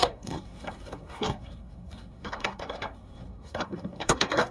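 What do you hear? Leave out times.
Wrenches clicking and clanking against brass flare nuts as the refrigerant line fittings on a mini-split's service valves are undone, in irregular metallic clicks and scrapes over a steady low hum.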